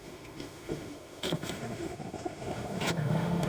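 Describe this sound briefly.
Kitchen knife chopping vegetables on a plastic cutting board: a handful of sharp, separate knocks over a low rustle.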